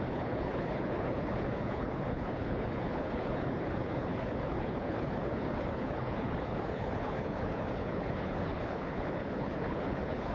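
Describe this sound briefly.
Microlight trike's engine and propeller running steadily in cruising flight, heavily mixed with wind rushing over the open-air camera microphone.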